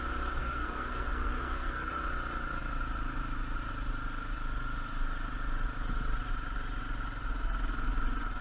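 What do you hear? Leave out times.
Dirt bike engine running as the bike picks its way along a rocky trail, the loudness rising and falling unevenly, with a steady high whine underneath.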